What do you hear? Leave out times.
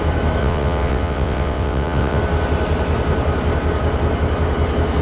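Diesel locomotive engine running steadily at low speed with a deep, even rumble and a faint steady whine, as it slowly moves the locomotive along the track.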